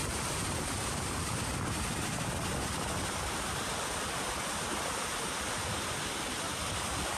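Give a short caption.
Loud, steady rush of a fast, churning, silt-laden glacial river, with some wind on the microphone.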